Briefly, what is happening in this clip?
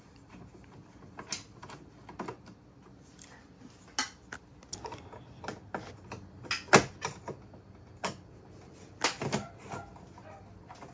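Screwdriver tips clicking and scraping against the plastic third brake light housing of a Honda Pilot as it is pried loose from the hatch: scattered, irregular clicks and taps.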